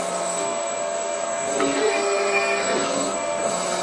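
DIY CNC lathe's axis drive motor traversing the carriage on a cold test run with no cutting: a whine that rises in pitch about two seconds in, holds steady for about a second, then falls away as the move stops. A steady electrical hum runs underneath.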